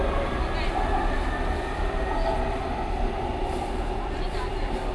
Ximen Station, Taipei - soundwalk
Walk from the station entrance into the station via the underpass, Waiting at the train station platform, Binaural recordings, Sony PCM D50 + Soundman OKM II
Zhongzheng District, Taipei City, Taiwan, October 2013